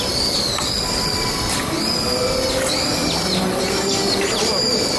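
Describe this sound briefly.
Small birds chirping over and over in short, high, arched notes, with a faint murmur lower down.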